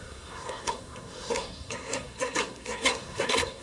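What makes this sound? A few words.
throttle linkage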